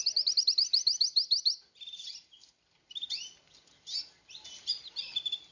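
Shirazi canary singing: a fast trill of rapidly repeated high notes for nearly two seconds, a brief pause, then varied chirping phrases.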